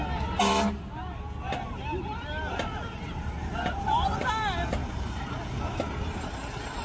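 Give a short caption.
Parade street sound: a steady low rumble of vehicle engines under the voices of people along the route.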